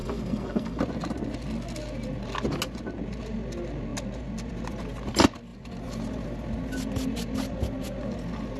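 Scattered light clicks and knocks of hands and a small tool working on a chainsaw's plastic recoil starter housing. One sharp click a little past halfway is the loudest. A steady low hum runs underneath.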